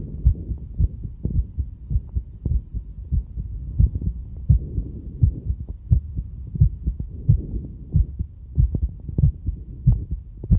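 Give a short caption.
Heartbeat picked up close up: a fast, regular series of low thumps.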